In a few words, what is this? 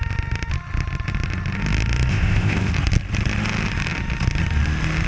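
siren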